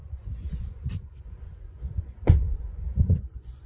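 Handling noise: a sharp knock about two and a half seconds in, the loudest sound, with softer knocks around one and three seconds in, over a low rumble.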